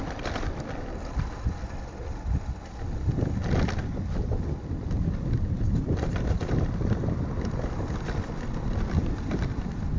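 Wind buffeting the action camera's microphone during an e-bike ride over a bumpy dirt path, a steady low rumble. Scattered knocks and rattles from the bike going over bumps, the clearest about three and a half seconds in.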